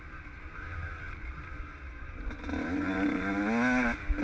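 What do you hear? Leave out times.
Yamaha YZ125 two-stroke motocross bike ridden hard on a rough dirt trail, its engine revs climbing and dropping again and again as the throttle is opened and shut.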